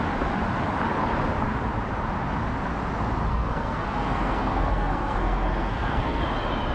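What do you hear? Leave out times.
Road traffic on a busy multi-lane avenue.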